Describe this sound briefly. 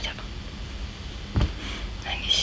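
A young woman speaking very softly, almost in a whisper, in short phrases.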